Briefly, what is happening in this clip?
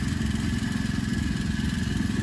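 Miniature 7 1/4 inch gauge locomotive running steadily along the track.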